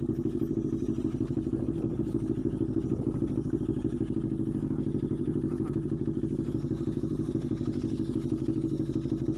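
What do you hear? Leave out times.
Motorcycle engine running steadily at low speed while riding over a rough dirt and gravel trail, heard from the rider's own bike.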